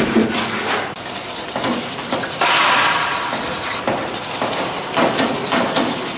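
Rapid back-and-forth hand sanding of a small steel part, abrasive rubbing on metal starting about a second in, with a brief pause about four seconds in.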